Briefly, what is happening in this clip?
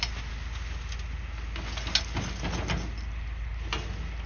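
Wheelbarrow load of compost pushed onto a wooden plank and tipped into a raised bed: a few clunks and knocks from the barrow.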